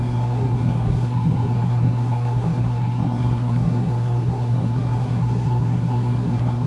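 Steady low hum that holds the same level throughout, with no speech over it.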